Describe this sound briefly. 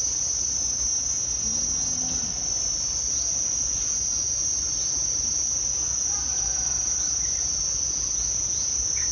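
Steady, high-pitched insect drone, like crickets calling, unbroken throughout.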